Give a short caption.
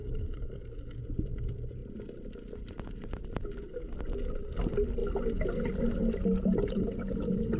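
Muffled underwater water noise.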